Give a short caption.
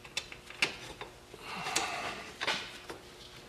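Scattered light metallic clicks and clinks of brake caliper bolts and parts being handled and fitted by hand.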